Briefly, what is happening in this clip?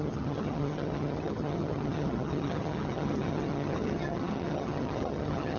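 Narrow-gauge passenger train running along the track: a steady rumble with the clickety-clack of the wheels and many small rattling clicks from the carriage.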